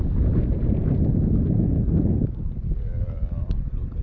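Wind buffeting the microphone and tyres rolling over a gravel road, from a camera held out of a moving car's window. The rumble eases about two and a half seconds in.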